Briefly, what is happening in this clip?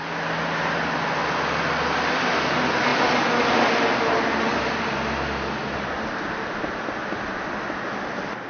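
Street traffic.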